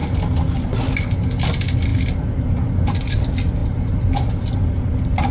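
Scattered light clicks and small metallic clinks from handling electrical wires and a GFCI outlet, as the wire ends are fitted into the outlet, over a steady low hum.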